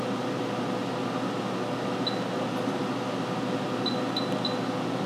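Operator touchscreen on an ultrasonic cleaning machine beeping five times as keys are tapped on its keypad, the beeps short and high, with three in quick succession near the end. Underneath, a steady machine hum.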